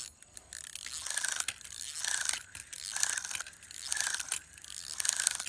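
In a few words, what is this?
fishing reel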